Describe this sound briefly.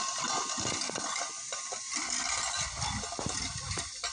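Horse-drawn hay rake working through dry cut hay: a dense crackling rustle of hay with light rattling clicks from the rake.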